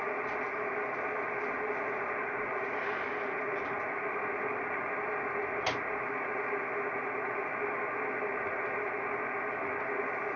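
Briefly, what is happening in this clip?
Kenwood TS-680S transceiver's receiver giving steady band hiss on 6-metre USB, cut off above the voice range, with a few faint steady tones in it: the band noise heard while listening after a CQ call, with no station answering.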